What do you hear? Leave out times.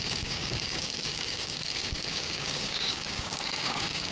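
Electric arc welding.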